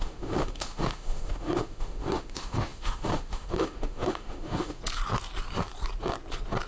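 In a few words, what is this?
ice chewing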